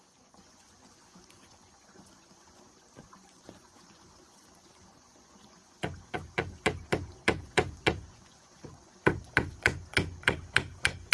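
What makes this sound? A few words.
bamboo chopping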